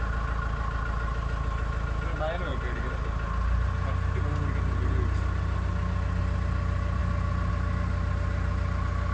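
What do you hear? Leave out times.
An engine running steadily at idle, a constant low hum with steady higher tones over it.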